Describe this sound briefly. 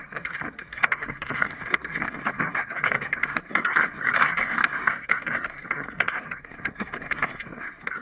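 Underwater noise picked up by a camera inside a crab pot.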